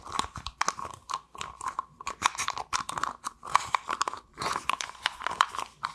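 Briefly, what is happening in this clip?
Fruit punch Ice Cubes chewing gum being chewed with the mouth right at the microphone: a steady run of quick wet clicks and smacks, broken by brief pauses.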